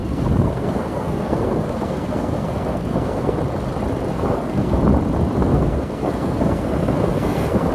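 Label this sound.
motor scooter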